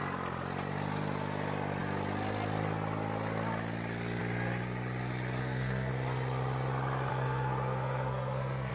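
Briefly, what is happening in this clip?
New Holland 3630 tractor's three-cylinder diesel engine labouring under heavy load as it drags a weighted plough through the soil.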